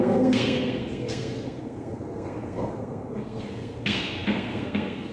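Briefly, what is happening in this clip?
Chalk writing on a chalkboard: irregular taps and short scratchy strokes with gaps between them, as letters are written one by one.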